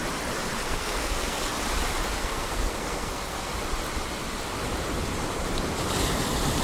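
Ocean surf washing onto a beach, with wind rumbling on the microphone: a steady, loud rushing noise.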